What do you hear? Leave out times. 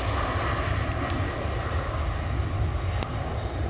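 Embraer 190 airliner's twin GE CF34-10E turbofans spooling up to take-off power.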